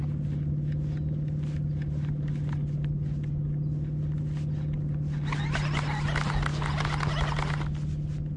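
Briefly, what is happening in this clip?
A steady low mechanical hum, like a small motor running, with scattered light clicks.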